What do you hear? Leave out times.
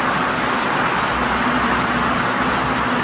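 Small birds chirping in short runs of three or four quick notes, several times over, above a steady hiss and an on-and-off low hum.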